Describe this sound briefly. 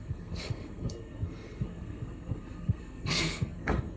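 A few soft breaths and sighs.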